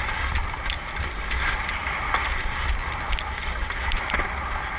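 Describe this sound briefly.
Wind buffeting the microphone of a helmet-mounted camera, with skis scraping and sliding over wind-packed snow during a ridge traverse. A few sharp clicks stand out.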